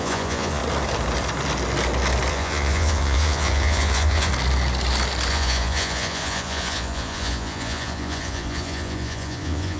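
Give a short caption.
Garden railway train, a small locomotive hauling a rake of skip wagons, running along the track with a steady stream of clicking and rattling from the wheels and wagons.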